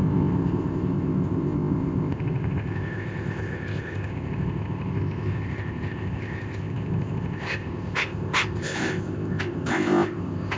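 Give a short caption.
Pressure washer running steadily.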